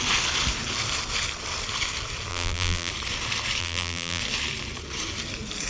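Electric scooter tyres rolling over dry fallen leaves and dead grass, a steady crunching rustle.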